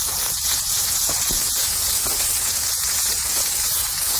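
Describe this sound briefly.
Push brooms sweeping dry joint sand across concrete pavers: a steady, scratchy hiss.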